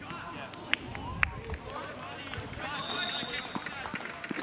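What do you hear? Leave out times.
Players shouting to each other on a soccer pitch.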